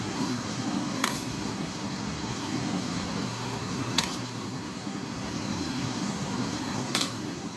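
Metal spoon clicking against a stainless steel tin of tobiko four times, the last two close together near the end, over a steady fan hum.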